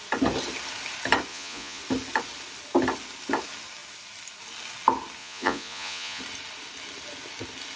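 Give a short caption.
Sorrel (gongura) leaves sizzling as they wilt in a little oil in a frying pan, stirred with a wooden spatula that scrapes and knocks against the pan at irregular intervals.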